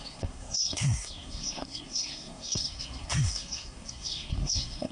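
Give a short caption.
Small birds chirping and twittering continuously.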